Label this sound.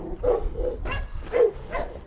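dog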